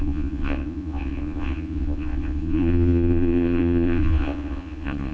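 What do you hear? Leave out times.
A boat motor running with a steady low hum, with scattered light clicks and taps.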